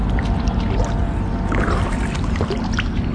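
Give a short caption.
Kayak paddle dipping and working in the water beside the boat, with small splashes, drips and sloshing, over a low steady rumble.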